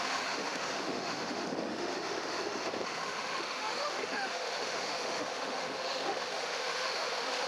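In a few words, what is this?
ambient noise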